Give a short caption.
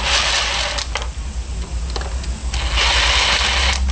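Cordless power tool driving bolts at the front of a V8 engine, running in several short bursts with clicks and clinks of parts and tools between them.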